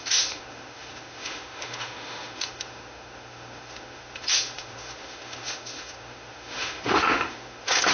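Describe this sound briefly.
Plastic and metal parts of a cassette deck's tape mechanism clicking and clattering at irregular intervals as they are handled and fitted together by hand.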